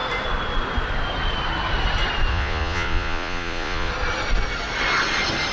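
Saab JAS-39 Gripen's Volvo RM12 turbofan rolling out on the runway after landing, a thin whine falling slowly in pitch over a steady low rumble.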